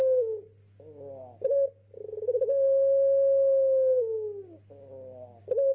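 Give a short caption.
A young ringneck dove (puter) giving its long drawn-out 'pelung' coo.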